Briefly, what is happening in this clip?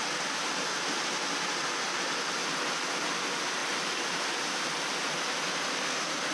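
Steady rushing of a small brook waterfall pouring over rock into a pool.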